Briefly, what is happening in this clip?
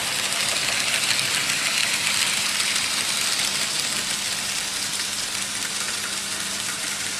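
Märklin H0 model trains running on stamped-metal M-track, a steady rattling clatter of wheels over the rail joints and small motors running.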